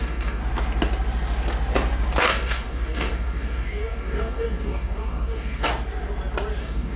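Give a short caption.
Sports card packs and their box being handled and opened by hand.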